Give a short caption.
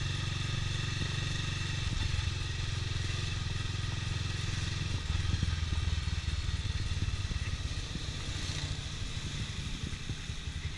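Bajaj Pulsar 200 DTSI's single-cylinder engine running as the motorcycle is ridden at low speed.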